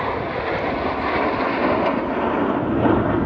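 Jet engines of a formation of eight KAI T-50B Golden Eagle jets giving a steady, loud roar as they fly past.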